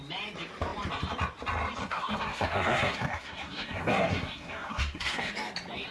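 A Finnish Lapphund puppy and a Siberian husky play-fighting, panting and making short play noises as they wrestle.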